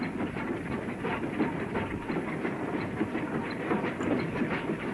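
Goods train running along a single-track branch line, heard from the locomotive footplate: a steady rumble with a quick, uneven clatter of wheels over rail joints.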